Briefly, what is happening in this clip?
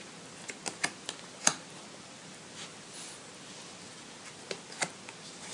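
Playing cards being turned face up by hand.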